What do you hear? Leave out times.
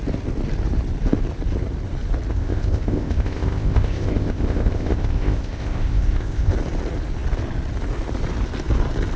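Steady wind rush on a chest-mounted action camera's microphone as a mountain bike rolls fast over a snow-covered track, with the tyres' noise on the snow underneath.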